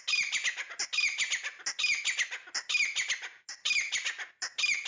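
A bird calling in loud, harsh squawks. Each call is a quick run of several notes, and the calls repeat about once a second.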